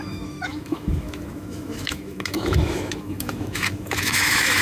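A few sharp clicks and knocks, then about a second of loud crackling rustle near the end.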